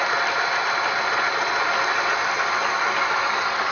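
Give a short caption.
Mikron 102-05 gear hobbing machine running, its hob cutting a helical gear in an aluminium blank without coolant: a steady mechanical whir with a few faint steady tones.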